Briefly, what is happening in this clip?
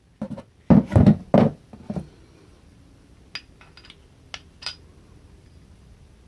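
Handgun parts being handled: light clicks of a .22LR conversion slide and its recoil spring assembly.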